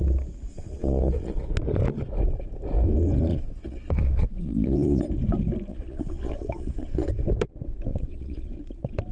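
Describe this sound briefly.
Underwater water noise picked up through a camera housing: a low rumble of moving water that swells and fades in surges, with scattered sharp clicks and knocks.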